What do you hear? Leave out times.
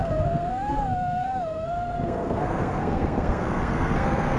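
iFlight XL5 FPV quadcopter's brushless motors whining.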